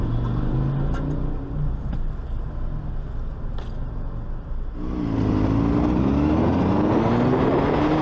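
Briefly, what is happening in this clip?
Low vehicle engine rumble.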